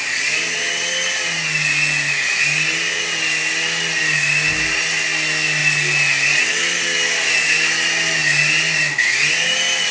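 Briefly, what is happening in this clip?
Night Hunter micro RC coaxial helicopter in flight: its small electric motors give a high whine over a rotor hum.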